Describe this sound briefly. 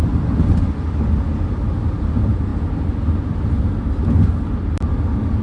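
A car driving along: steady low rumble of tyre and engine noise.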